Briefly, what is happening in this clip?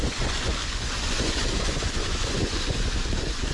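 Wind noise buffeting the microphone of a mountain bike in motion, mixed with its tyres rolling over a trail covered in dry fallen leaves.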